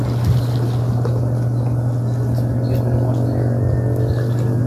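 Kayak paddle dipping and splashing in pool water as a wheelbarrow boat is paddled along, over a steady low hum.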